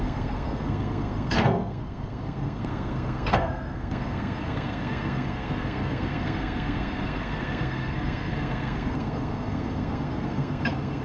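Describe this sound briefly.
Old Case Agri King tractor's engine idling steadily, with three sharp metal clanks.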